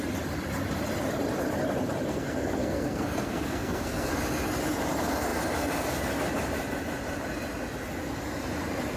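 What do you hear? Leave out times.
Freight cars of a passing manifest train (autoracks, a tank car, covered hoppers) rolling by at close range, their steel wheels running steadily on the rails.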